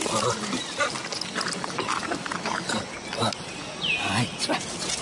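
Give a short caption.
Young macaques calling.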